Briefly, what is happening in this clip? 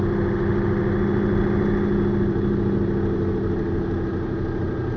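Mercedes-Benz O405 N2 city bus's diesel engine running at a steady, slightly wavering pitch. A few short rushing noises come and go over it.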